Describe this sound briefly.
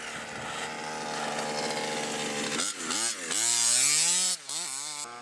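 Small 30.5 cc two-stroke engine of a 1/5 scale RC car running under throttle.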